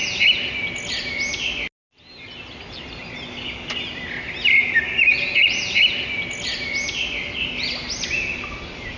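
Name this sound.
bird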